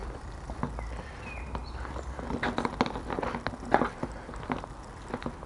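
Footsteps crunching over dry sticks, broken wood and rubble, with a run of sharp snaps and cracks thickest in the middle couple of seconds.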